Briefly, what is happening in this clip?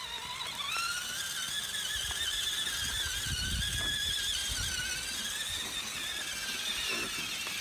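Whine of RC crawler trucks' electric motors and geared drivetrains, rising and falling in pitch with the throttle as they drive through mud. A few low thumps come in along the way.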